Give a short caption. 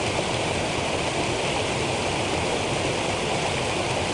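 Small rocky cascade of a woodland brook.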